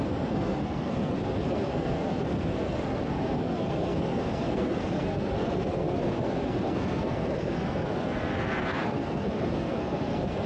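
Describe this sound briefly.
Steady road and wind noise from a car driving along.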